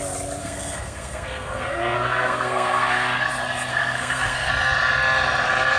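Model jet-and-gas hybrid plane, a gasoline piston engine together with a JetCat P-80 turbine, droning in flight overhead. The engine note shifts in pitch as it flies and grows louder toward the end as the plane comes closer.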